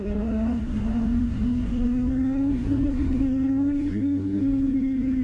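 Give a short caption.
BMW S1000RR sportbike's inline-four with an Arrow exhaust, cruising steadily.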